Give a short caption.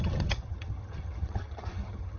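Plastic Gatorade bottle being handled.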